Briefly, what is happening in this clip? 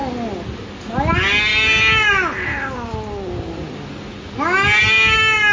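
Domestic cat caterwauling at a rival cat in a standoff, a threat display before a fight.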